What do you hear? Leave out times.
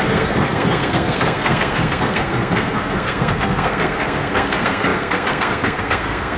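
Steam-hauled train of vintage passenger coaches running past, its wheels clattering over the rail joints.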